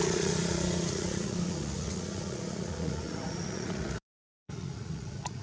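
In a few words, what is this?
traffic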